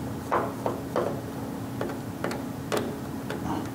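Precision screwdriver turning tiny screws in an iPhone 7's internal cable shroud: a handful of faint, irregularly spaced metallic clicks.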